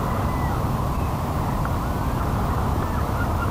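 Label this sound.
bird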